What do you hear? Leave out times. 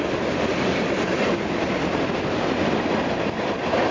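Freight train cars (autoracks, boxcars and covered hoppers) rolling past at speed: steady wheel-on-rail noise from the passing cars.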